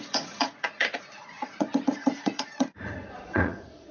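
Stone roller knocking against boiled potatoes on a stone grinding slab (sil-batta) as they are crushed: a quick run of sharp stone knocks, about three or four a second, that stops about three seconds in.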